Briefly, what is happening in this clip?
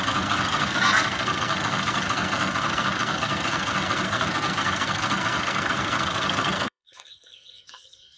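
An engine running steadily.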